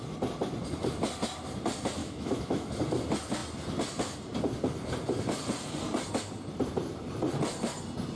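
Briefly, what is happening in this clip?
Container freight train passing close by, behind an EH200 electric locomotive: the wagons' wheels clatter over the rail joints in a rapid, steady run of clicks over a continuous rumble.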